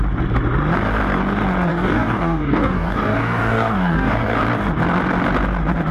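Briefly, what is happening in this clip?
Yamaha dirt bike engine revving up and down as the rider works the throttle climbing a dirt trail.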